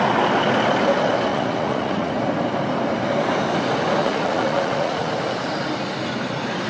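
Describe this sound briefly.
Northern Class 156 'Super Sprinter' diesel multiple unit running along the platform.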